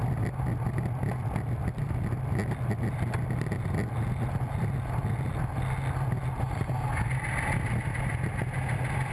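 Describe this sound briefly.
Steady wind rush and low rumble over a camera microphone on a road bike descending fast.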